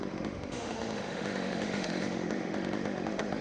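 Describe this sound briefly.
Chainsaw running at full throttle in wood, its engine pitch sagging and recovering again and again.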